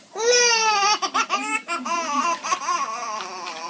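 A dog howling in long wails, one falling in pitch at the start and one held near the end, with a baby laughing in short bursts between them.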